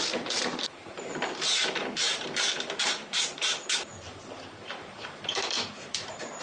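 Socket ratchet clicking in short spurts as the front brake caliper's mounting bolts on a Yamaha Tracer 700 are undone.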